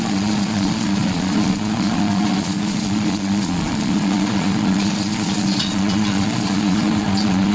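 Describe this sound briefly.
Egg frying in hot oil in a wok: a steady sizzle over a steady low hum.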